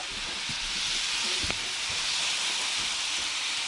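Battery-powered toy train running on its plastic track, a steady hiss that grows a little louder after the first half second, with a few light clicks and one sharper click about halfway.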